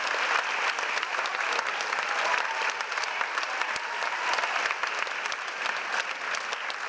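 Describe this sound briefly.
Audience applauding.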